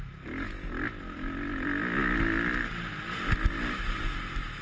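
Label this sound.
motorcycle engine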